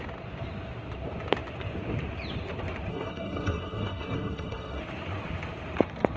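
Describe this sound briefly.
A metal temple bell rung several times in quick succession, with clear ringing tones. It cuts off abruptly to the steady low rumble of a moving vehicle with wind noise.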